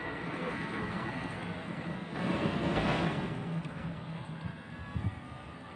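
An engine runs steadily in the background with a low hum. A louder rush of noise swells and fades about two and a half seconds in, and there is a short knock near the end.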